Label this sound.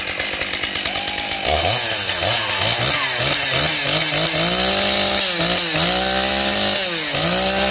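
chainsaw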